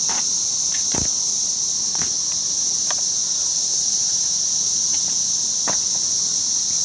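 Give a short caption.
Periodical cicadas buzzing, one steady high-pitched drone, with scattered sharp clicks.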